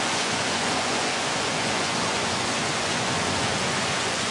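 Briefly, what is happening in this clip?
Heavy rain pouring down in a steady hiss during a thunderstorm.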